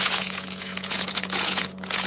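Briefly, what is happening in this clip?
Hands crinkling and tearing the thin plastic wrapper of an ice-cream cone, in dense irregular bursts of crackling.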